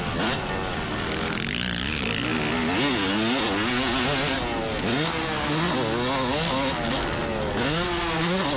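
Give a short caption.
Yamaha YZ250 single-cylinder two-stroke motocross engine being ridden hard. It revs up and drops back over and over.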